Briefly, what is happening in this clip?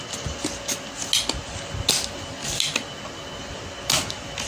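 Spring-loaded desoldering pump (solder sucker) being cocked and fired while solder is melted off a circuit board, giving about ten sharp clicks and snaps at uneven intervals.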